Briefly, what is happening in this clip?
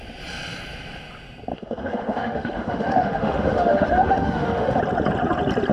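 Scuba diver breathing through a regulator underwater: short hissing inhalations alternate with longer, louder rushes of gurgling exhaled bubbles, several breaths in all.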